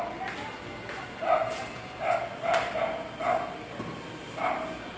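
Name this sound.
dog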